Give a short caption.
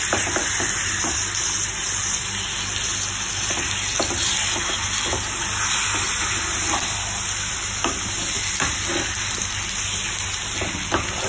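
Food frying and sizzling in a pan while it is stirred, with frequent clicks and scrapes of a utensil against the pan.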